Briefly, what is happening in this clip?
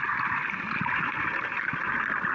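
Underwater noise picked up by a camera held below the surface on a coral reef: a rushing water noise that swells and fades, with a dense scatter of small crackling clicks and occasional low surges.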